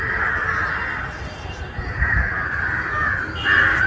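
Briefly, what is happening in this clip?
Crows cawing over and over, several birds calling in ragged, overlapping bouts.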